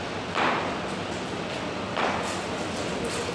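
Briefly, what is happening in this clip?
Kitchen knife cutting a raw potato into batonnet sticks on a plastic chopping board.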